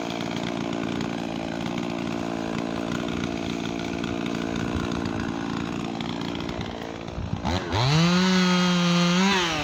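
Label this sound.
chainsaw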